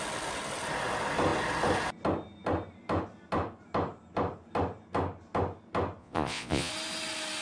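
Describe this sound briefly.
Benchtop 4-by-36-inch belt and disc sander running steadily with a wooden board pressed against the belt.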